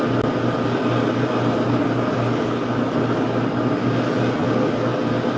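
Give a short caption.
Steady background hum with a continuous rushing hiss, unchanging throughout.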